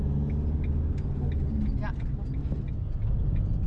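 Camper van engine and road noise heard inside the cab while driving, a steady low rumble.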